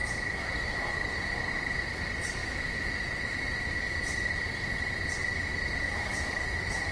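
Crickets trilling in one steady high tone, with short, sharp higher chirps joining in from about four seconds in and repeating roughly every half second.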